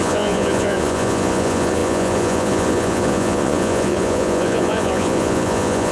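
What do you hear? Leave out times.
Douglas DC-7's radial piston engines running steadily at low power while the aircraft taxis, heard from inside the cockpit.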